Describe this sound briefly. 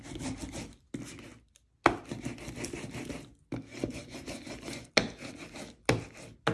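Hand roller (brayer) rolled back and forth over clear transparency film laid on paper images glued to an MDF board.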